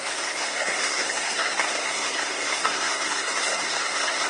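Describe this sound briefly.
Shallow stream running steadily, a soft continuous rush of water.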